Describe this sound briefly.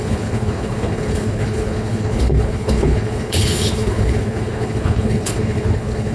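A metal cooking utensil clicking and knocking against a stainless steel pan and a glass baking dish as pieces of boiled pork are lifted out of the cooking liquid and set down. The knocks are sparse.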